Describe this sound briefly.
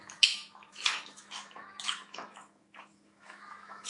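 Close-up eating by hand: fingers squishing and mixing rice with dal and vegetable curry, with chewing and lip smacks. These come as many short, irregular wet clicks.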